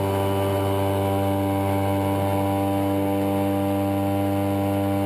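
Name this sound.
model airplane engine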